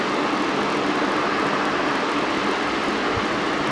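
Steady, even background hiss with a faint low hum underneath, unchanging throughout.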